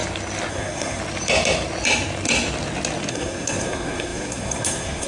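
Steel ladle stirring a thick mango and jaggery pachadi in a metal pot, clinking against the pot four times in quick succession a little before the middle, with a couple of fainter knocks later.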